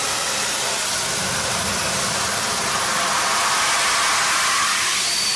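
Flyboard Air's jet turbines running steadily as it hovers, a constant rushing jet noise.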